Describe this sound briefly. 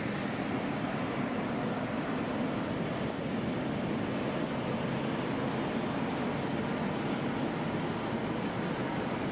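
Steady drone and rush of the passenger ferry Ciudad de Sóller under way: engine and machinery noise, even throughout.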